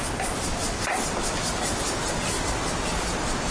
Morning on the Balcony - Morning on the Balcony (exit5, Guting Station)
I walked on the balcony and heard the voices of the view below.